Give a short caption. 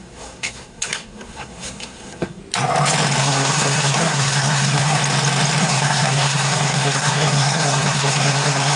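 Metal lathe running with a steady mechanical hum while turning a round steel bar.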